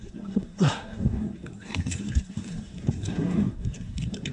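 A freshly landed rainbow trout flopping and splashing at the water's edge, with sharp knocks and rustles of handling close by and a louder rush of noise about a second in.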